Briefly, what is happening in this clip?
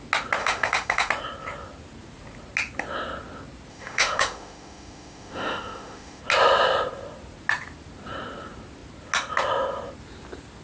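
Plastic buttons of a handheld LED ceiling-light remote clicking as they are pressed, one at a time and now and then in a quick run of presses, with a few faint short hums between the clicks.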